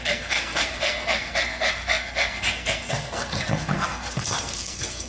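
A dog panting quickly and evenly, about four breaths a second, while playing with a tennis ball.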